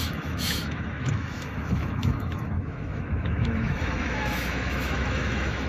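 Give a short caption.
Car cabin noise while driving: steady road and engine sound.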